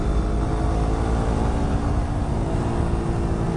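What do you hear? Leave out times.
Suzuki GSX Bandit motorcycle engine running steadily while being ridden, its pitch dipping and rising gently a few times with the throttle, under a heavy rush of wind noise.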